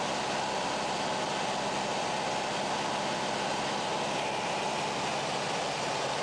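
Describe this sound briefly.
Cessna 150's Continental O-200 four-cylinder engine and propeller running steadily in flight, heard from inside the cabin as a loud, unbroken drone.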